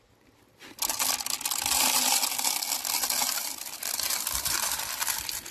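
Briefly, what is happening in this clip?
Crushed-stone ballast poured into a G scale model hopper car, the gravel clattering and rattling as it fills the car.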